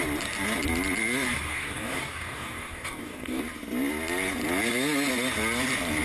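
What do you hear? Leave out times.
Enduro dirt bike engine under way on a rough trail, its revs repeatedly climbing and dropping as the throttle is worked through the gears.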